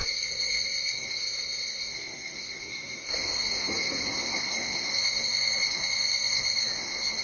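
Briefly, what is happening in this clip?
Steady, high-pitched chorus of insects chirring without a break.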